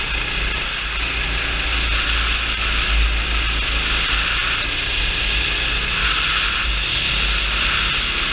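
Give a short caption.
Go-kart engine running at high revs under way, heard from an onboard camera with steady wind rumble on the microphone.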